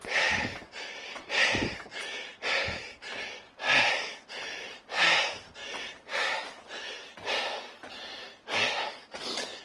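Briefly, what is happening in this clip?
A person panting hard and rhythmically, quick breath after breath, from the exertion of climbing a long, steep stairway on foot.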